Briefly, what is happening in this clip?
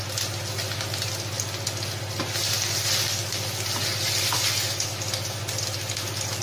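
Pork slices and a splash of wine sizzling in a frying pan while being stirred with a wooden spoon, with a steady low hum underneath.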